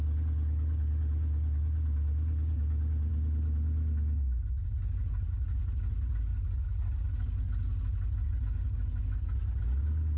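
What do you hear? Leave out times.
Dodge Dart Sport's engine running as the car rolls along at low speed, heard up close from the hood.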